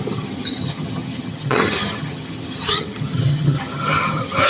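Metal handling noises as an old metal camera head is set onto a stand's column and screwed down: a click a little over a third of the way in, a fainter one after it, and a louder scrape near the end.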